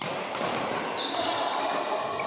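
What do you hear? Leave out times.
Badminton being played in a large hall.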